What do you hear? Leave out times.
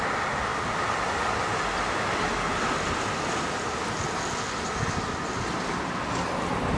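Intermodal freight train of container and tank-container wagons running past on the rails, with the wheels clattering and a steady high ringing tone over the rumble.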